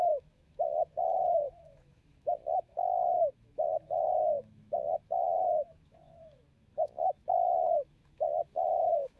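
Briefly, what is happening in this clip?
Spotted dove cooing over and over.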